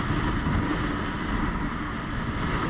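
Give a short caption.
Motor scooter on the move in traffic: wind rushing over the microphone over the steady drone of the scooter's small engine.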